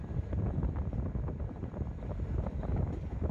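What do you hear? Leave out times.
NYC subway train running along the rails at speed, a steady rolling noise of wheels on track.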